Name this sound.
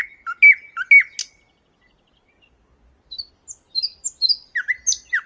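nightingale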